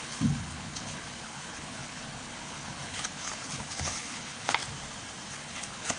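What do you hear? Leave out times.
Paper stickers being handled over a spiral planner page: scattered soft rustles of a sticker sheet and a few light clicks, with two dull taps on the page, over a steady faint hiss.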